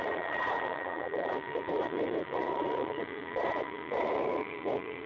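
Kamov Ka-26 helicopter in low flight, heard from inside the cabin: its twin nine-cylinder radial piston engines and coaxial rotors running loud and steady, with a steady high whine over the roar.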